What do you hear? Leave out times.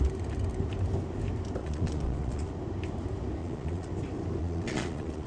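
Passenger train rolling along the track, heard from inside the coach: a steady low rumble with a handful of short sharp knocks from the wheels and car.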